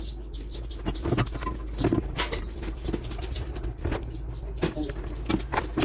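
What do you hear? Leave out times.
Scattered clicks and rattles of plastic wiring-harness connectors and cables being handled behind a truck's stripped dashboard, over a low steady hum.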